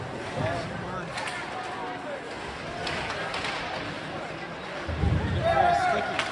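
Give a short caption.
Ice hockey game sound.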